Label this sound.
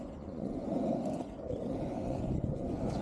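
skateboard wheels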